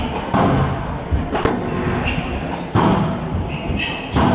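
Squash rally: the ball being struck by rackets and hitting the court walls, a sharp crack every second or so, each ringing briefly in the hall.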